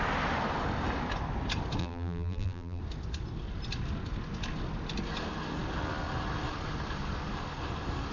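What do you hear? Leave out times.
Road traffic heard from a moving bicycle: a steady low rumble.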